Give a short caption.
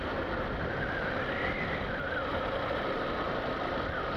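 Yamaha Factor 150 motorcycle's single-cylinder four-stroke engine running while riding, under steady wind and road noise, its pitch rising and falling a few times as the speed changes.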